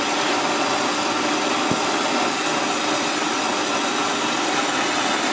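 Handheld gas torch burning with a steady hiss as it heats the small end of a connecting rod, expanding it so the piston pin can be pressed in. One faint click about two seconds in.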